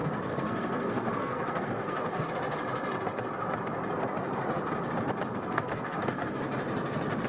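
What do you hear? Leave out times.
7¼-inch gauge miniature steam train running on its track, heard from the locomotive.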